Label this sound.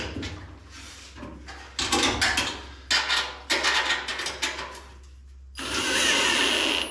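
drill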